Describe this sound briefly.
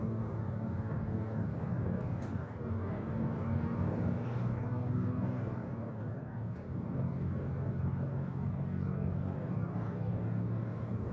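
Car engine and tyre noise from inside a moving car: a steady drone whose engine note shifts slightly up and down as it travels downhill on a winding road.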